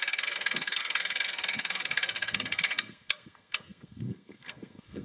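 A hand crank on a boat trailer's front post being turned, its ratchet clicking in a fast, even rattle for about three seconds before it stops abruptly. A few separate clicks and knocks of metal follow.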